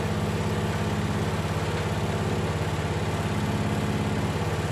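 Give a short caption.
Single-cylinder Briggs & Stratton engine of a rear-engine lawn tractor running steadily at mid-range throttle.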